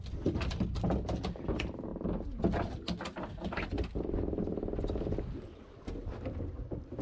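A landed croaker grunting on the boat deck, its longest croak about a second long midway through, over a steady low rumble, with sharp knocks and clicks scattered throughout.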